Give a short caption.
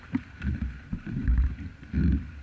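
Kayak being paddled: the paddle splashing and water slapping, with irregular low thumps and knocks against the hull, heard close up through a camera mounted on the kayak over a steady hiss.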